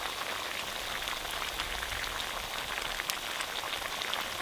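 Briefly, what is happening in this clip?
Pork frying in a pan over a fire: a steady sizzle with fine crackles.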